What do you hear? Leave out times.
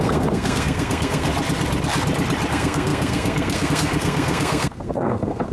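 Inboard engine of the outrigger pumpboat being filmed from, running steadily with a fast, even chugging beat.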